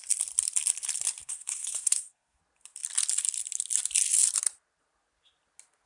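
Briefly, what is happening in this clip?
Lip tint packaging being handled and torn open.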